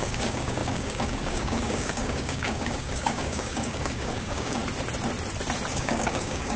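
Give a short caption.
Steady patter of light rain.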